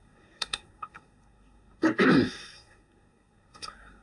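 A man clears his throat once, about two seconds in, with a few sharp clicks before and after it.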